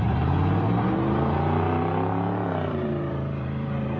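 Car engine revving hard during a burnout, with the rear tyres spinning and smoking. The revs climb for about two and a half seconds, ease off slightly, then hold high.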